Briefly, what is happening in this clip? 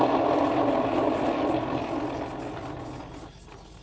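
Paint-pouring spinner turntable whirring as it spins a poured canvas to spread the paint. There are two spells, each starting suddenly and slowly dying away.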